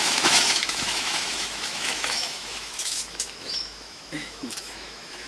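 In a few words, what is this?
rustling vegetation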